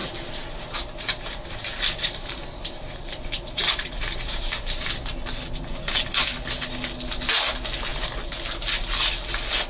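Foil wrapper of a Panini Titanium hockey card pack crinkling in the hands and being torn open, as a string of irregular crackles with the loudest rip about seven and a half seconds in.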